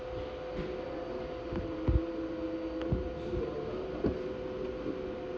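Exercise bike being pedalled: a steady mechanical whir with two held tones, and a few low knocks scattered through it.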